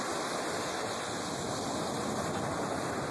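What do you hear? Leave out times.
Small ocean waves breaking and washing up a sandy beach, a steady rushing surf with wind on the microphone.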